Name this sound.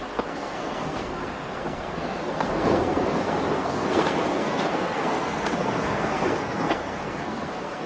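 ocean waves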